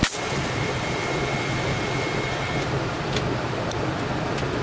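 Steady low electrical hum of a TIG welding setup between welds, with a thin high tone for the first few seconds and one sharp click about a quarter second in.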